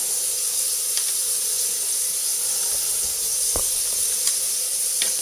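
Steady background hiss with a faint steady hum under it, broken by a few faint light clicks.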